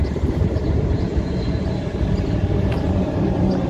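Steady low rumble of wind buffeting the microphone, with a faint click about three seconds in.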